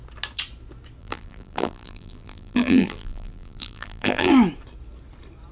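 Close-miked eating of boiled mussels: a brief wet slurp at the start, then chewing with scattered small clicks of mussel shells against each other and the glass dish. Two louder short sounds come about three and four and a half seconds in.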